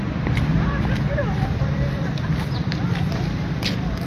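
Steady low street-traffic hum with faint, indistinct voices in the distance, a few light clicks, and one sharp click just before the end.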